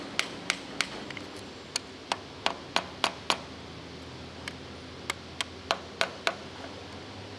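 Hammer blows on the StuG III transmission, struck in quick runs of about three sharp hits a second with short pauses between runs.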